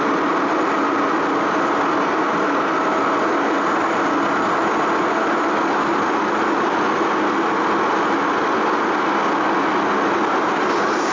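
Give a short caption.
Inside a Hong Kong MTR M-Train carriage running at speed through a tunnel: a steady, loud rumble of wheels on rail with a faint steady whine.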